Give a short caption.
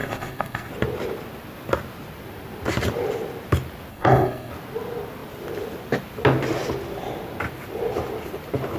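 Cardboard replica submachine gun being handled: scratching and rubbing of cardboard and paper, broken by scattered sharp clicks.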